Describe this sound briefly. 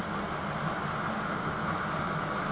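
Sport motorcycle riding at a steady speed, heard from the on-board camera: a steady engine hum under wind rushing over the microphone.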